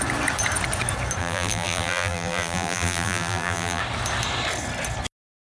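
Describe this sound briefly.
Dogs play-fighting, whimpering and yipping with a few barks.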